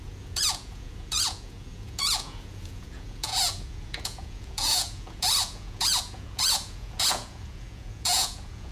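Recoil starter cord of a Briggs & Stratton lawn mower engine yanked about a dozen times in quick succession, each pull a short zip falling in pitch. The engine, primed with carb cleaner down the intake, cranks without catching.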